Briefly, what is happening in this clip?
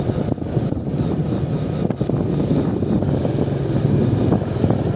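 Motorcycle engine running steadily as it rides along, heavy with wind and road noise.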